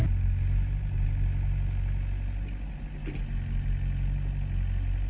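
Compact excavator's diesel engine running steadily, with a couple of faint knocks from the digging.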